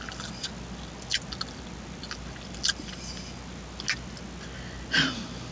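Mouth smacks: a handful of sharp, separate clicks spaced a second or more apart, the loudest about three and a half seconds in, then a short sound falling in pitch about four and a half seconds in.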